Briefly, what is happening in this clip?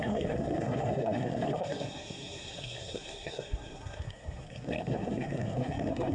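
Scuba diver breathing through a regulator underwater: two long exhalations send out a rush of bubbling, and between them is a quieter hiss as the diver inhales.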